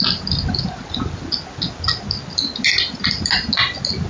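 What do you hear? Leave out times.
A cat eating chunks of wet cat food from a plate.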